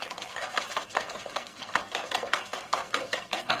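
A wire whisk beating liquid egg-and-milk crepe batter in a plastic bowl. It gives rapid, uneven clicking and tapping as the wires strike the bowl.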